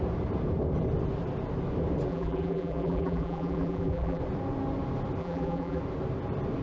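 Running noise inside a DB class 442 (Bombardier Talent 2) electric multiple unit: a steady low rumble of the wheels on the track, with a heavier bump about a second in.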